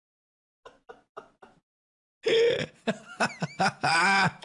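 A man laughing: a few faint held-back snickers, then loud bursts of laughter from about halfway through.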